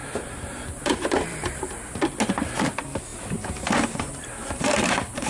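Hard plastic clicks and knocks as a food processor's lid and feed-tube pusher are fitted and locked onto its bowl: a dozen or so sharp taps at uneven intervals, bunched together near the end.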